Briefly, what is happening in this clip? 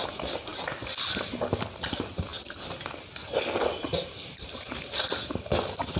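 A man eating rice with his hand: chewing and mouth smacking.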